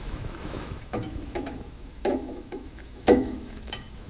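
A few faint metallic clicks and taps of a hex key against the bolts of a pump's shaft coupling as they are tightened, the sharpest about three seconds in, over near-quiet room tone.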